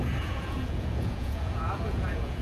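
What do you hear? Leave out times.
LHB passenger coach running on the track through a station yard: a steady low rumble from wheels on rail, with a few short clicks as the wheels pass over rail joints.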